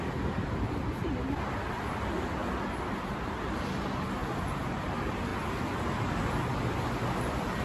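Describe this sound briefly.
Steady hum of busy road traffic, cars and buses running past without letting up.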